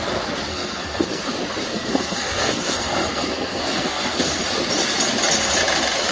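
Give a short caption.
Freight train's hopper and tank cars rolling slowly past on a curve, a steady rumble of wheels on rail.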